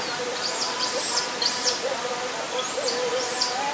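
Birds calling outdoors: a run of short, high, arching chirps, then another pair about two and a half seconds in, over a faint lower warbling.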